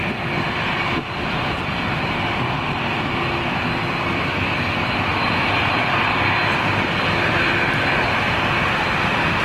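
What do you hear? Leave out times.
Four jet engines of a Boeing 747 at takeoff thrust: a steady jet rush through the takeoff roll and climb-out, growing slowly louder.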